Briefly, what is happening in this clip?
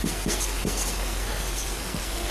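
Marker writing on a whiteboard.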